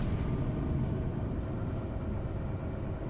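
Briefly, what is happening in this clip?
Ride noise inside a moving city bus: engine and tyre rumble with light rattles from the cabin.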